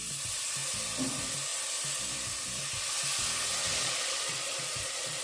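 Sliced onions frying in hot fat in an aluminium pressure cooker sizzle strongly as a splash of water hits the pan, the sizzle surging at the start and staying as a steady hiss. The water is deglazing the browned drippings stuck to the bottom of the pot.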